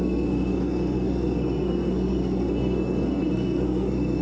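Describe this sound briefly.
Steady engine noise of an airplane in flight, heard inside the passenger cabin: an even low drone with a few faint, steady high whining tones above it.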